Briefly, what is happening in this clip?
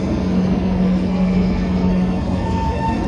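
SMRT C151 metro train humming steadily at the platform.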